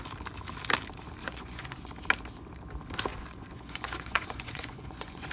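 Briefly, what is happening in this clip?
Powdery gym chalk being crumbled and sprinkled onto a goblet of dry ice, falling in a soft patter with many scattered sharp ticks and crackles as bits land.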